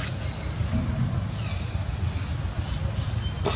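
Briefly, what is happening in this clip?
Outdoor background: a steady low rumble.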